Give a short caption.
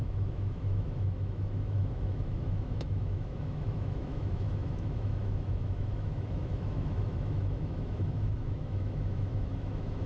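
Steady low rumble of a car's engine and tyres heard from inside the cabin while driving along a rough, patched country road.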